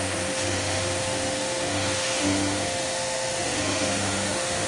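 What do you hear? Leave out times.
A 2000 PSI pressure washer cuts in suddenly and runs steadily, its motor and pump humming under the hiss of the high-pressure water jet spraying a wooden fence.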